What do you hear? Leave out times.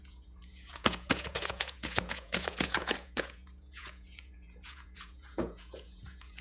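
A deck of fortune-telling cards being shuffled by hand.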